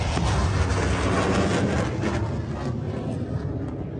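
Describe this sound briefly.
Fighter jet passing overhead.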